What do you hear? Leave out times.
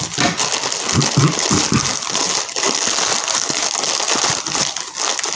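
Thin plastic courier mailer bag crinkling and rustling as hands pull and tear it open, with a few sharp crackles.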